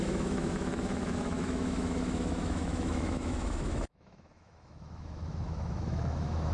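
UH-60M Black Hawk helicopter flying low overhead, its rotor and turbines loud and steady. The sound cuts off abruptly about four seconds in, then a helicopter's rotor noise builds up again as it approaches.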